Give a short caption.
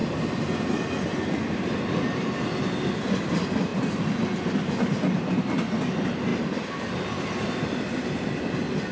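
Double-stack intermodal freight cars rolling past at close range: a steady rumble of steel wheels on the rails, with short clacks now and then as the wheels cross rail joints.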